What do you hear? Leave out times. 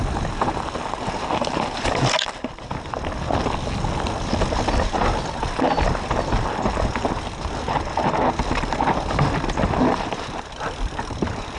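Mountain bike riding down a rough dirt singletrack: tyres on dirt and stones and the bike clattering with many small knocks over the bumps.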